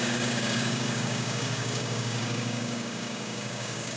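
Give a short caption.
Ariens Ikon XD zero-turn mower's Kawasaki FR691V V-twin engine running steadily at mowing speed with the deck cutting grass.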